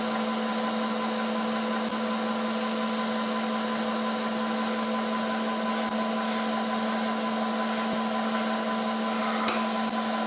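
Milling machine spindle running with a steady hum as a 5 mm carbide end mill is fed slowly down into a sheared bolt to drill it out. One sharp click near the end.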